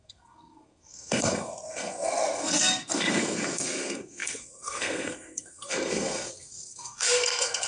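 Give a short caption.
Metal gear-shift parts on a Yağmur 510 walking tractor's gearbox clinking and clanking as they are handled and fitted by hand.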